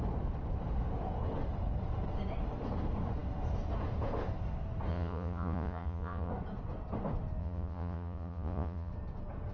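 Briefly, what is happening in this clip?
Onboard running sound of a JR East E129-series electric multiple unit: a steady low rumble from wheels on rails.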